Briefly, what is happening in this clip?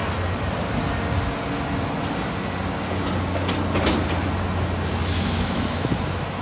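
Diesel excavator engines running with a steady low drone.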